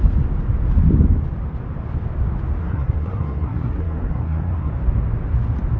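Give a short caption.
Outdoor ambience: a steady low rumble of road traffic.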